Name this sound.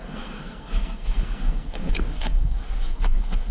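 footsteps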